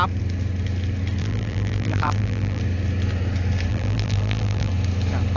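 An engine running steadily, a low even drone that holds through the whole stretch.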